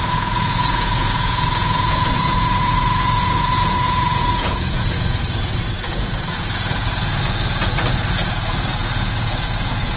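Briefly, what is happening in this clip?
A vehicle driving, heard from inside the cabin: a steady low engine and road rumble.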